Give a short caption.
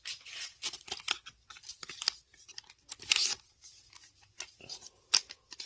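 Thin clear plastic card sleeve rustling and crinkling as a trading card is handled and slid into it: a string of short scrapes and crackles.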